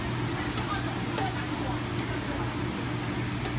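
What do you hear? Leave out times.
Chicken ramen noodles sizzling in a hot pan as they are tossed with metal tongs and tipped out onto a plate.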